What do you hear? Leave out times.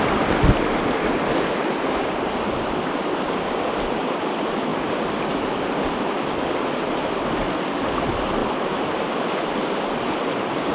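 Fast, shallow river water rushing steadily over a rocky rapid, heard close at water level.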